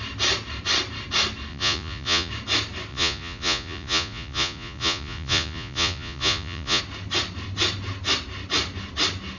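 A man's rapid, forceful exhalations through the nose in a yogic breathing exercise, an even rhythm of short puffs at about two a second.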